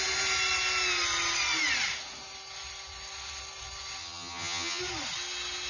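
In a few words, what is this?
electric motor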